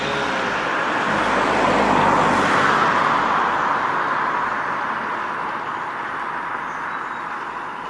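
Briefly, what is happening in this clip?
Passing road traffic.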